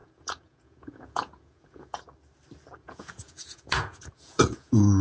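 A few scattered light clicks and knocks, then a man's short voiced sound without words near the end.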